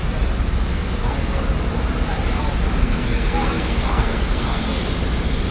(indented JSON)
{
  "title": "Guangfu Rd., Yilan City, Yilan County - At the bus station",
  "date": "2016-11-18 17:32:00",
  "description": "At the bus station, Traffic sound, ambulance",
  "latitude": "24.75",
  "longitude": "121.76",
  "altitude": "14",
  "timezone": "Asia/Taipei"
}